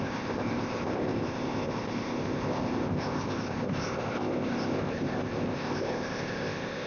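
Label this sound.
skid-steer loader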